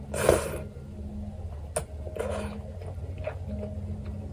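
Close-up eating sounds of noodles taken with chopsticks: chewing, with a short loud burst about half a second in, a sharp click near two seconds and a smaller burst around two and a half seconds.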